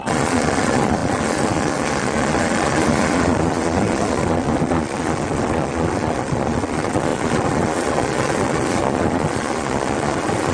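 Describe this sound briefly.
Kubota compact track loader running, its reversing alarm beeping in repeated short pulses.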